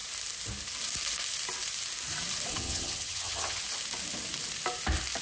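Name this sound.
frying food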